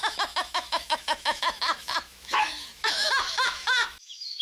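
A woman laughing hard in rapid, high-pitched bursts, about seven short rising "ha"s a second, in two long bouts that break off suddenly about four seconds in. Chirping birds start up right after, near the end.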